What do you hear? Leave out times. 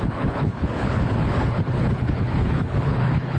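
Car driving, engine and road noise heard from inside the cabin, with wind on the microphone.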